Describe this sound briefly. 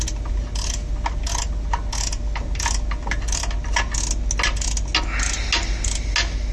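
Ratchet wrench clicking in irregular runs as it turns a socket on an extension to tighten the starter motor's 18 mm mounting nuts.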